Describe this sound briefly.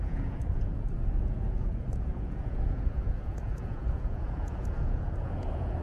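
Outdoor street ambience: steady road traffic noise with a heavy low rumble throughout.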